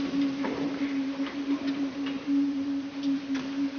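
A choir holding one soft, steady unison note, a plain held tone, with scattered small clicks and rustles from the hall.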